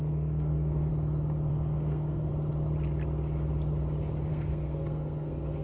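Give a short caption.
Small waves lapping and splashing against shoreline boulders on a lake, under a steady low engine hum from a motorboat on the water, with a few sharper splashes.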